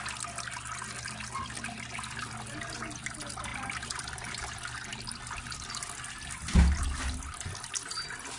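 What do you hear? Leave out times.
Small homemade tiered fountain running: water trickling and splashing from tier to tier into its basin.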